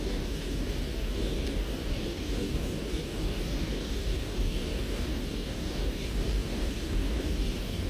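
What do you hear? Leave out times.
White water rushing steadily below a dam, an even, unbroken noise heaviest in the low end.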